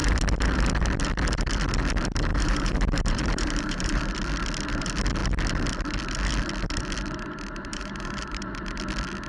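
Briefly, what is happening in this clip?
Wind rushing over a moving camera's microphone, with tyre noise on a wet road, during a fast descent.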